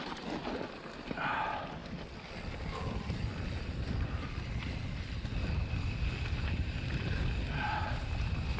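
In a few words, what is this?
wind noise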